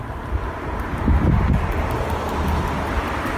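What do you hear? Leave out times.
Wind rumbling and buffeting on the microphone outdoors.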